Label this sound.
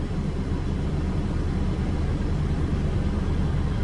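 car exhaust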